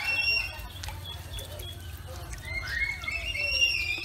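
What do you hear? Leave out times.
Ducklings peeping: many short, high-pitched calls, overlapping and repeated throughout.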